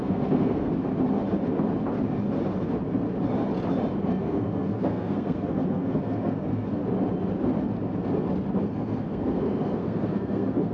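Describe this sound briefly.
Tosaden Kotsu 700-series tram heard from inside the car, pulling away and gathering speed.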